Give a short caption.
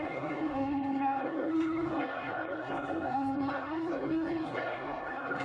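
The church bells of St Mark's Campanile ringing a full peal, several bells struck over and over so that their tones overlap into one continuous, loud ringing.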